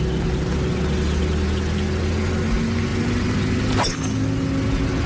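A golf club striking the ball on a tee shot, one sharp crack about four seconds in. Under it, a steady low mechanical hum, one tone rising slightly in pitch.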